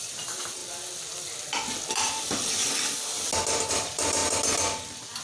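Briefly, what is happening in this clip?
Metal spoon stirring and scraping diced vegetables sautéing in ghee in an aluminium pressure cooker, over a steady sizzle.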